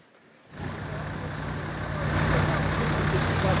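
Heavy vehicle engines idling, a steady low hum with traffic noise that starts about a second in and grows slightly louder.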